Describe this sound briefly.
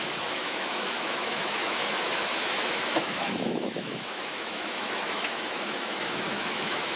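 Severe thunderstorm: heavy rain and strong wind make a dense, steady noise.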